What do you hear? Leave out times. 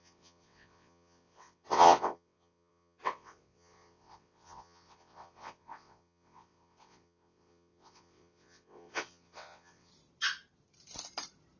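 Scattered clicks and metallic clinks of small steel parts and a hand tool being handled and fitted on an old Singer sewing machine head, at irregular intervals.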